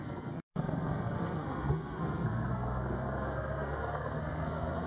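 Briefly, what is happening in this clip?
Heavy truck diesel engine running as an articulated truck drives slowly past close by, with tyre noise.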